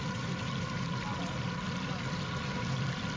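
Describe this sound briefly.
Loud, steady rushing noise with a low hum underneath and a few faint steady tones, running without a break.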